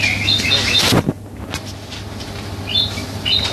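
Short high chirps repeating about twice a second over a steady low hum. A sharp knock comes a little over a second in, followed by a brief quieter gap and a small click, before the chirping resumes.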